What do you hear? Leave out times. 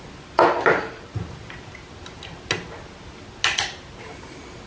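Needle-nose pliers and a wire end clicking and clinking against a wall switch and its switch box while the wire is hooked and worked onto the terminal: scattered sharp metallic taps.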